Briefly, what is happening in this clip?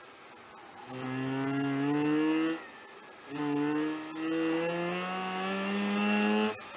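Mazda RX-8's twin-rotor Wankel rotary engine, heard from inside the cabin, pulling under throttle in about six separate bursts, each note rising in pitch. Between the pulls it drops back to a quieter hiss.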